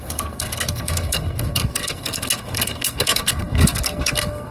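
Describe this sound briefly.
A socket ratchet clicking rapidly and unevenly as it turns a wheel lug bolt.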